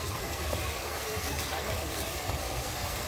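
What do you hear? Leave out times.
Rushing river water with a steady low rumble, as a stream flows through rapids and over a small waterfall.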